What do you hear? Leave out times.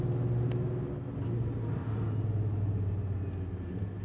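Low, steady engine drone and road noise from cars driving slowly in traffic, the engine pitch shifting a couple of times as the speed changes.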